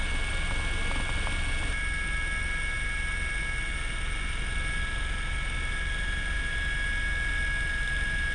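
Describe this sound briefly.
Cabin noise of a UH-72A Lakota helicopter in flight, powered by twin turboshaft engines.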